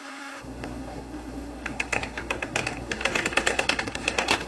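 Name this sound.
coffee maker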